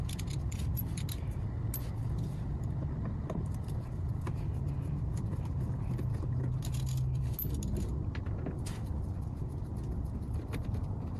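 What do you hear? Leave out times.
Scattered metallic clicks and clinks of a Torx T25 driver and loose screws as the screws holding a car's plastic under tray are backed out one by one, over a steady low hum.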